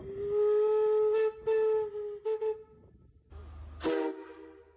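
Locomotive steam whistle blown on compressed air. One long blast with a few brief dips as the valve is worked, then a short, sharp toot about four seconds in, with several tones sounding together.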